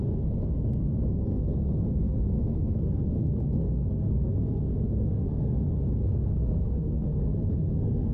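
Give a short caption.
Steady low rumble of an Embraer E175's GE CF34 turbofan engines and rolling airframe, heard inside the cabin while taxiing at low power.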